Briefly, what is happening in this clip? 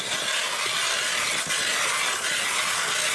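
Hand-cranked ice auger boring through lake ice.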